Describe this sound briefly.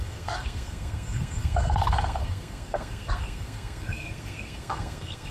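Red-crowned cranes calling.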